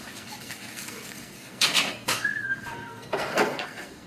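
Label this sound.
dishes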